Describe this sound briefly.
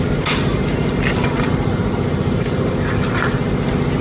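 A steady low hum, with a handful of sharp clicks.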